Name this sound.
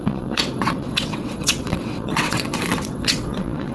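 chewing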